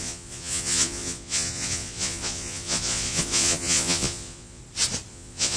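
Cloth rustling and scuffing in irregular bursts as a cat paws at and tugs a bandana across a bedspread, with a few sharper scuffs near the end.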